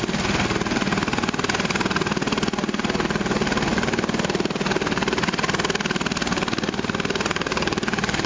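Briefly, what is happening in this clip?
Turbine helicopter running steadily on the ground, a continuous loud engine and rotor noise with no change in pitch.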